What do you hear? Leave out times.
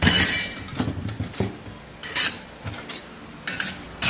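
Thin stainless steel plates of a portable folding camping grill clanking and scraping against each other and the wire grate as the grill is dismantled and its flat panels are stacked. A handful of separate metal clanks.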